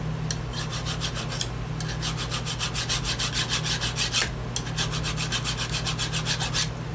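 Hand file rasping back and forth across the shaft of a Minn Kota trolling motor, dressing down the burrs where the prop pin goes through. The file goes in quick, even strokes that start about half a second in and stop shortly before the end.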